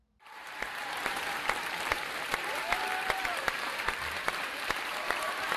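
Large concert crowd applauding and cheering: a dense wash of clapping with scattered shouts and whistles, fading in about half a second in and then holding steady.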